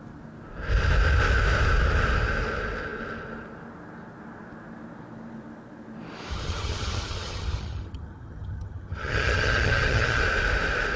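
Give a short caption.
A woman's slow, deep breaths, in through the nose and out through the mouth: two full breaths, each long exhale louder than the inhale before it.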